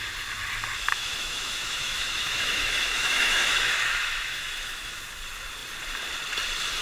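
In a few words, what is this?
ocean waves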